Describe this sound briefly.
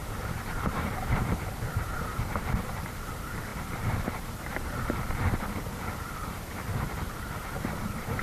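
Wind buffeting the microphone over open sea while a spinning reel is wound in on a popper retrieve, with scattered sharp clicks and knocks.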